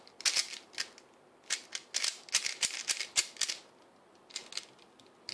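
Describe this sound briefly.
3x3 Rubik's cube being turned fast in a speedsolve: sharp plastic clacks of the layers snapping round, in quick runs broken by brief pauses.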